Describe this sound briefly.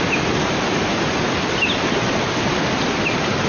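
Whitewater cascade in a rocky gorge, a steady rushing of water.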